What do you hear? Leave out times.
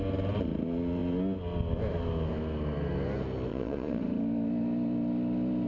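KTM 125 SX two-stroke single-cylinder dirt bike engine under way, revs rising and dropping several times as the throttle is worked.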